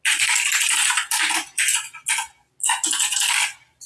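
Typing on a computer keyboard: quick runs of keystrokes separated by short pauses, starting about a third of a second in and stopping just before the end.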